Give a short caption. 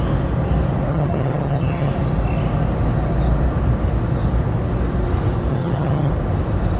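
Steady low rumble of distant city traffic.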